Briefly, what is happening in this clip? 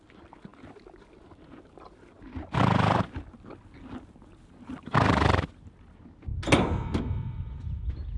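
Horses right at the camera munching hay.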